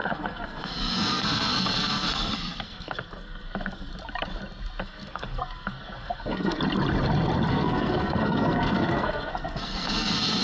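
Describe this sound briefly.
Scuba diver breathing through a regulator.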